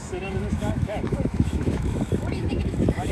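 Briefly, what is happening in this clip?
Wind rumbling on the microphone, with faint voices talking in the background.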